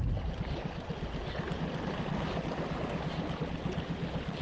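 Seawater lapping and washing among shoreline rocks, a steady wash of noise with no single event standing out.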